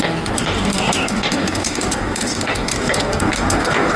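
Kitchen knife chopping onion on a wooden cutting board: quick, uneven knocks, about three a second.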